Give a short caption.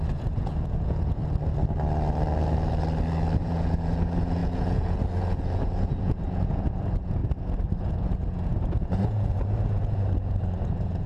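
Datsun Fairlady roadster's four-cylinder engine under way, heard from inside the open car: its note climbs as it pulls, drops back, and climbs again several times as the car works up through the gears.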